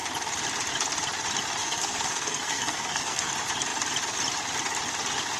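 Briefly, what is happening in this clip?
John Deere 5050 tractor's three-cylinder diesel engine running steadily under load as it pulls an onion digger through the soil.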